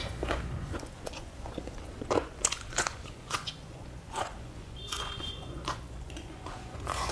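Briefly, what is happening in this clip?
Close-miked biting and chewing of crisp fried samosa pastry, with irregular crunches and crackles.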